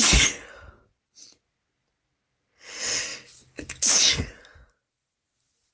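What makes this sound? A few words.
sneeze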